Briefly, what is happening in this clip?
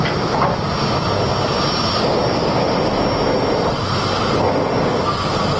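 Pere Marquette 1225, a 2-8-4 Berkshire steam locomotive, standing under steam as it turns on the turntable: a loud, steady roar and hiss of steam.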